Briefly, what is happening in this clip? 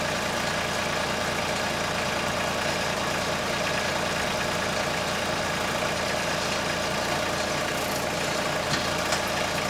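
Cordless circular saw cutting through a wooden truss tail.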